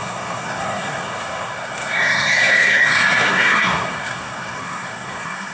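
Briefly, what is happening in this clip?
Horse's hoofbeats, faint and soft, on arena sand, over a low hum.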